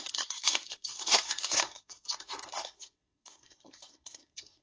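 Foil wrapper of a Panini Absolute Football trading-card pack being torn open by hand: a quick run of tearing and crinkling, loudest in the first two seconds, then sparser, fainter crinkles as the foil is peeled back.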